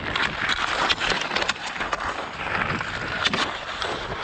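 Ice skate blades scraping and carving over outdoor ice, with a few sharp clicks of the hockey stick on the puck and ice.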